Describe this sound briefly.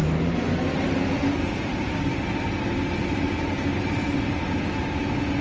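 Tractor engine running hard under heavy load, heard from inside the cab as the front loader pushes through a deep snow drift.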